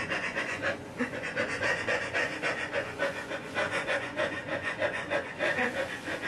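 A person panting hard in quick, rhythmic, breathy gasps, about four a second.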